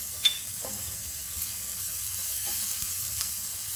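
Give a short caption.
Crushed garlic and cumin seeds sizzling in hot oil in a nonstick pan: a steady hiss with a few sharp pops.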